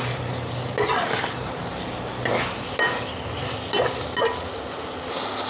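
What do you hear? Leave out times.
Spatula stirring raw marinated chicken pieces into hot masala in a frying pan, with irregular clicks and scrapes of the spatula against the pan over a steady sizzle of frying.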